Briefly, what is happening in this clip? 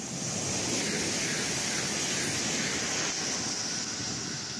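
Koleje Dolnośląskie electric multiple unit passing through a station at speed without stopping.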